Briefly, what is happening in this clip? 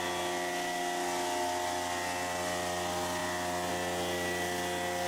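FPEC vacuum paddle blender running on test: the electric drive motors and pumps give a steady machine hum with several steady tones above it.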